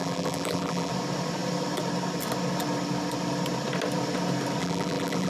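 Small flathead screwdriver and the screws of a plastic light-switch cover plate clicking as the plate is fitted and screwed down: three sharp clicks about a half, one and a half and three and a half seconds in, with fainter ticks between. A faint steady hum runs underneath.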